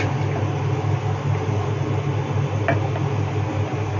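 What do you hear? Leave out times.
A metal spoon clicking against a plastic bowl while stirring a wet grated-pineapple mixture: a few sharp clicks.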